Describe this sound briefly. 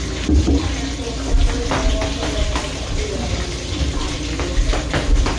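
Ketchup squeezed from a plastic bottle into a stainless steel bowl.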